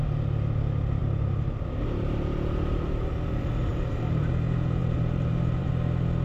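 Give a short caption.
A vehicle engine running steadily on the road.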